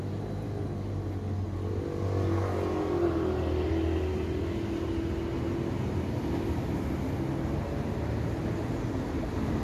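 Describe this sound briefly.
Tram running at the stop beside the track.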